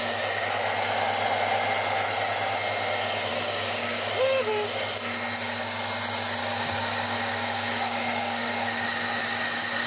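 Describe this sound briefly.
A steady, continuous whirring drone of a blower-type motor with a low hum underneath.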